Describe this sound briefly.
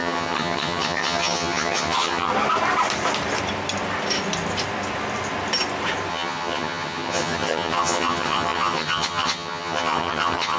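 Small hand hammer tapping on metal padlock parts and pins against a steel block, in runs of quick sharp metallic strikes with short pauses between them.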